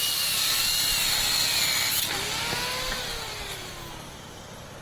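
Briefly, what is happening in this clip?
Corded angle grinder cutting a shopping cart's steel frame. Its motor whine holds steady.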